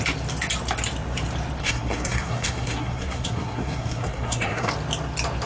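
Scattered small clicks and wet smacks of people eating: chopsticks tapping plastic takeout containers and chewing, over a steady low hum.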